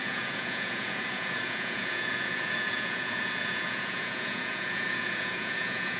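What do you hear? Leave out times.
Electric meat grinder starting up and running steadily with a motor whine while grinding partly frozen thick-cut bacon through its plate.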